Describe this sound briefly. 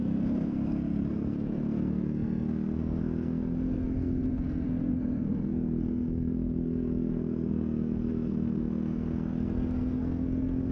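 Briggs & Stratton LO206 single-cylinder four-stroke kart engine heard close up at racing speed.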